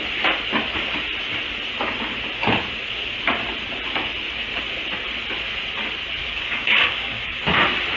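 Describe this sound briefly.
Bacon sizzling in a frying pan with a steady hiss. Short clicks and clatters of kitchen items being handled come through it.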